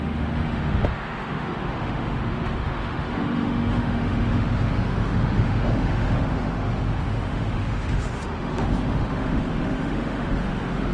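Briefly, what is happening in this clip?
Steady outdoor rumble and hiss of wind on the microphone, with a low hum underneath.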